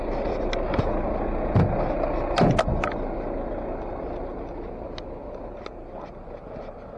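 Vehicle engine running steadily, slowly easing off, with a few sharp knocks and clicks, the loudest cluster about two and a half seconds in.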